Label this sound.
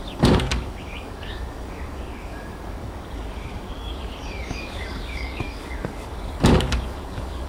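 door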